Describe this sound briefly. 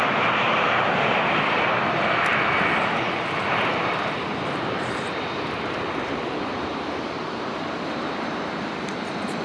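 Twin turbofan engines of an Airbus A320-family airliner at takeoff thrust during the takeoff roll and climb-out.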